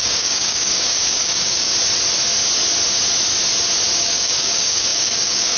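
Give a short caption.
Gravity-feed paint spray gun hissing steadily as it sprays a car bonnet.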